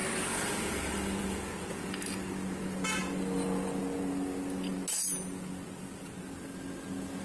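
Steady hum of a motor vehicle engine, with light metallic clicks and one sharp clack a little past the middle as a scooter's CVT front drive pulley is worked off its crankshaft by hand.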